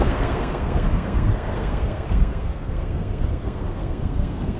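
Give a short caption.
Sea waves washing against the shore.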